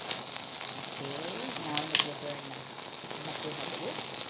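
A bundle of dry glass noodles (sotanghon) burning in open flame: a steady hiss with crackling and a few sharp clicks about two seconds in.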